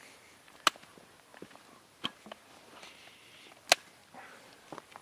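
Knife blade chopping into the split end of a log to hollow it out: three sharp cracks about a second and a half apart, with faint scraping ticks between.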